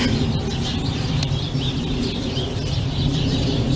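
Outdoor background: a steady low rumble with faint bird chirps.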